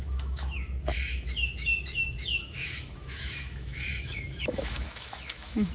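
A bird chirping: a quick run of about four high notes about a second in, then a few more scattered chirps, over a steady low rumble.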